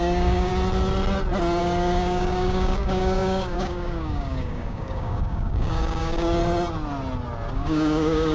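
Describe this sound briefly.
Kawasaki KX100 two-stroke dirt bike engine accelerating hard.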